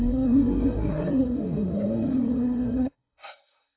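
Car engine running hard at a steady high pitch, cut off suddenly about two and a half seconds in, followed by a brief bright ringing chime.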